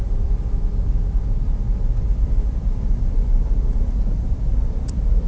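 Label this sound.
car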